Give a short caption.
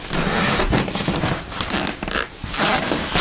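Footsteps on a hardwood floor close by, with clothing rustling.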